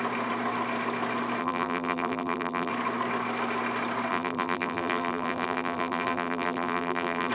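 Metal lathe running steadily while a slotted steel Acme worm used as a hob drives a brass worm-gear blank round and cuts its teeth: a steady machine hum with a few fixed tones under a rough cutting noise. It stops abruptly with a click near the end.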